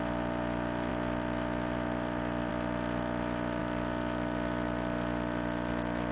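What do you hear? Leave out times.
A steady, loud buzz made of many fixed pitches on the Stratosurfer 1.3's onboard FPV audio. It holds its pitch while the motor current changes.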